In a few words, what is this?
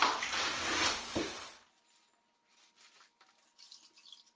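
sponge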